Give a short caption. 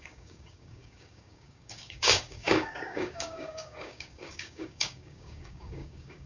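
Close-up eating sounds from a man eating rice, salted fish and raw vegetables by hand: scattered chewing clicks and lip smacks.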